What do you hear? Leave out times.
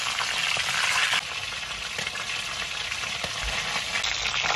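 Chicken drumsticks sizzling as they fry in hot oil in a stainless steel pot, with a few clicks of metal tongs turning the pieces.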